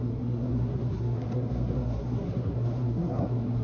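Steady low background hum with no breaks or changes.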